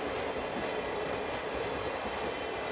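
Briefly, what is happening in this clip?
A DE10 diesel-hydraulic locomotive approaches with its engine running, growing steadily louder.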